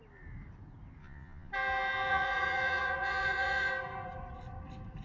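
Horn of an approaching Pakistan Railways GEU40 diesel locomotive (No. 9028) hauling a container freight train: one blast of a chord of several steady tones, starting about two seconds in and lasting a little over two seconds, over a low rumble.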